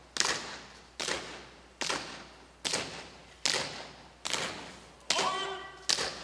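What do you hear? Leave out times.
Honor guard color team marching in step across a stage.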